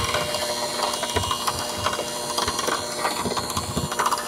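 Electric hand mixer running steadily at low speed, its beaters whipping heavy cream and pudding mix in a glass measuring cup, with scattered light clicks.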